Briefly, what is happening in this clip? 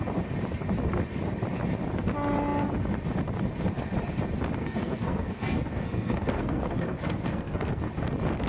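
Steady rumble and wind rush of an Indian Railways passenger train in motion, heard from the open doorway: wheels running on the rails with irregular clicks.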